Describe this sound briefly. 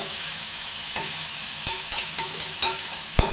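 Chicken sizzling as it fries in oil in a steel kadai, while a metal spoon stirs it and knocks and scrapes against the pan in a dozen or so sharp clicks.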